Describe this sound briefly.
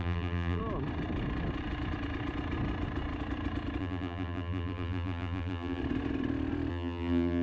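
Trail motorcycle engine running under way.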